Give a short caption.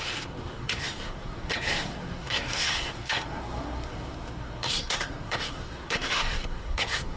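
Metal spatulas clacking and scraping against a flat steel griddle as stir-fried noodles are tossed and chopped, over a steady sizzle of frying.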